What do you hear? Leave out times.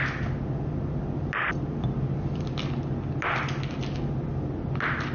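Kitchen knife cutting a stick of butter into pieces on a wooden cutting board.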